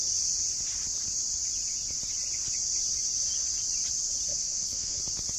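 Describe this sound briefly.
A steady, high-pitched insect chorus drones on without a break.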